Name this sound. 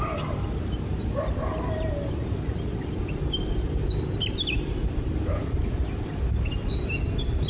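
jet airliner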